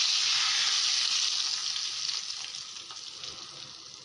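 A hot ghee tempering of cumin seeds and whole red and green chillies is poured over cooked chana dal and sizzles loudly as it hits. The sizzle starts suddenly and dies away steadily over a few seconds.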